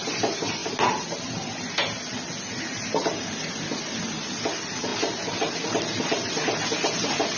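Wet ground paste sizzling in hot mustard oil while a wooden spatula stirs and scrapes it round the pan, with a few sharp knocks of the spatula on the pan, the loudest about a second in. The sizzle is the water from the paste being fried off.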